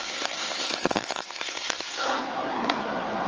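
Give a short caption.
MIG welder laying a weld bead on steel, a steady crackling sizzle full of sharp pops and spatter.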